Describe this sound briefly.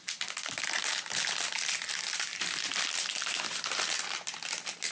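Foil blind-box pouch crinkling as hands open it and pull out a figure in a crinkly clear plastic bag, in a run of irregular crackles.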